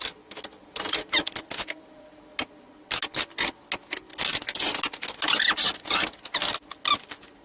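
Scattered light clicks, taps and rattles of a wooden 2x4 and small hand tools being handled, thickest in the second half.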